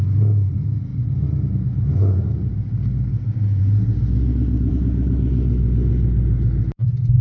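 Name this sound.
car engine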